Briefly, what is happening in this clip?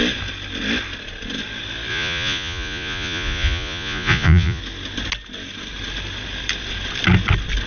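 Dirt bike engine revving up and down as it rides a rough, muddy trail.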